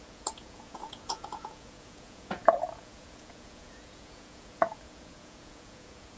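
Scattered small clicks and taps of a pipette being worked in the bung hole of a small wooden whisky barrel to draw a sample. The loudest tap comes about two seconds in, and a last one about four and a half seconds in.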